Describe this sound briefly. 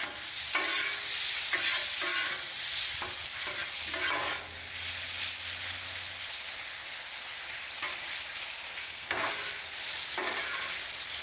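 Diced steak searing and sizzling steadily on a smoking-hot steel flat-top griddle, with repeated scrapes and clicks of a metal spatula and fork against the griddle surface as the meat is spread and turned.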